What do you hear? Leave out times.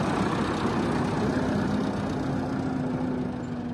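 Diesel tractor engine running hard, its pitch rising and falling as it revs.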